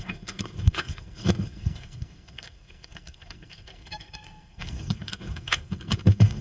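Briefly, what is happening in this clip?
Light clicks, taps and rattles of steel guitar strings and tuning machines being handled at the headstock while a 12-string acoustic guitar is restrung.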